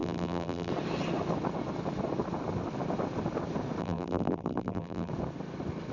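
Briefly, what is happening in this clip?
Motorcycle under way: the engine running steadily, buried in heavy wind rush on the rider's microphone.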